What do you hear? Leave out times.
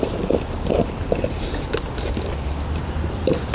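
An empty plastic container being bitten, chewed and knocked about by seven-week-old puppies: scattered irregular clicks, taps and scrapes.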